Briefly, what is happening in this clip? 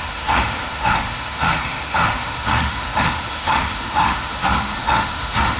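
Recording of a steam locomotive chuffing, played through a Toyota Prius's stock speakers from an entry-level Kenwood car navigation head unit and heard inside the cabin with the engine off.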